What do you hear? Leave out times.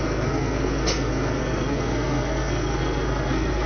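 Ashok Leyland bus's diesel engine idling steadily.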